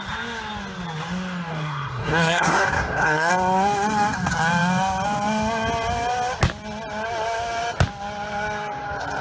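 Rally car engine driving hard through a bend and away up a hill, the revs climbing and dropping through gear changes. Two sharp bangs about a second and a half apart come near the end.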